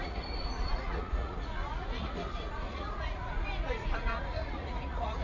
Walking on the road, Walking through the streets, To MRT station, Various shops voices, Motorcycle sound, Traffic Sound, Binaural recordings, Zoom H4n+ Soundman OKM II
Taipei City, Taiwan, 15 February 2014, 18:43